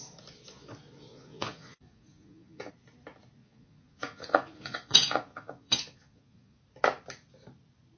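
Metal fork clinking and scraping against the plates of an electric waffle maker while prying out cooked waffles: a single click about one and a half seconds in as the lid is opened, then a cluster of sharp clinks in the middle and one more near the end.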